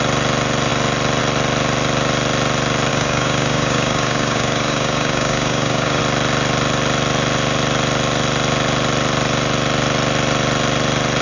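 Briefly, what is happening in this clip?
Small engine-driven water pump running steadily, drawing water out of a pond through a hose.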